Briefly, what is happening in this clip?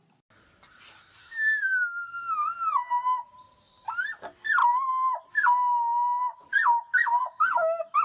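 Several wolf pups howling together, high and wavering, with two voices often overlapping. The long howls break into many short, quick calls.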